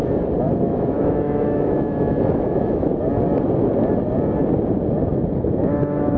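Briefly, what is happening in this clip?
KTM SX50 two-stroke single-cylinder engine revving hard under race throttle, its pitch climbing and dropping several times as the rider opens and closes the throttle. Wind buffets the on-board microphone.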